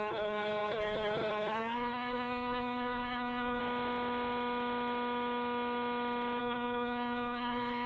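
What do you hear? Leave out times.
Electric motor and pusher propeller of a ParkZone F-27B flying wing, heard from a camera taped to the plane.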